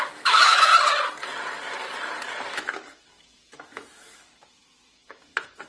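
'The Farmer Says' See 'n Say toy playing its recorded turkey gobble through its small speaker, loud for about the first second and then quieter. After that, a few short clicks as the toy's pointer disc is turned by hand.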